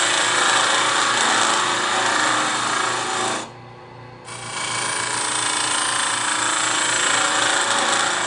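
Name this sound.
wood lathe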